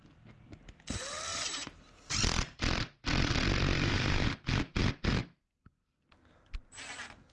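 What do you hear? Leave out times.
Cordless DeWalt impact driver run in about seven short bursts, the first spinning up, the rest loud and rattling, as it tightens a bolt through a metal hinge to pull T-nuts into a plywood board.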